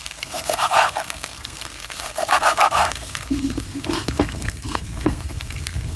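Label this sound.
knife slicing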